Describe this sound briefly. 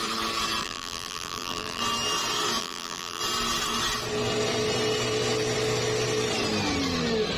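Homemade table saw driven by a DC 895 motor.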